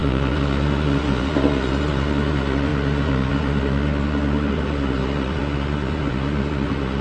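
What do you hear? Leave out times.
Diesel engine of a single-drum vibratory road roller running steadily, with a steady hum and whine, growing gradually fainter as the roller drives away.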